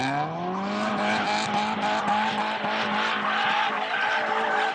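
Car engine revving up over the first second and then held at high revs while its tyres spin and squeal in a burnout.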